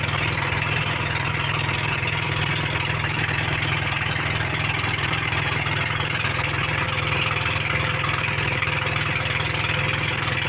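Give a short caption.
Pump boat engine running loud and steady, with no change in speed.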